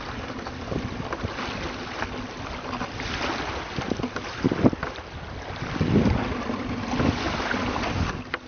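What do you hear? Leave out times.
Wind buffeting the microphone over water lapping around a small open boat, with a few short knocks and splashes from a fishing net being paid out over the side.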